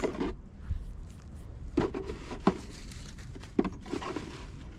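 Objects being handled and knocked about in a small room: a clatter at the start, then a few short, separate knocks, as when canisters and bottles are shifted around.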